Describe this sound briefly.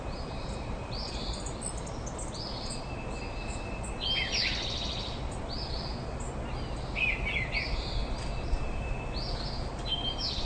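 Dawn chorus of songbirds: several birds repeating short high chirps and quick down-slurred notes, over a steady low background rumble.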